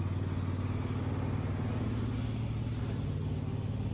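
A motor vehicle engine idling close by, a steady low-pitched running sound that does not change.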